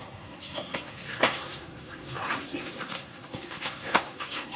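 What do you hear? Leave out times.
Soapy water sloshing and splashing in a plastic basin as a small monkey is bathed, in a few separate splashes.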